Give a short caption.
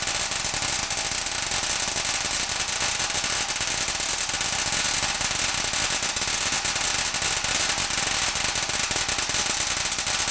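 A high-voltage Tesla-coil apparatus first runs with a steady hum of several held tones.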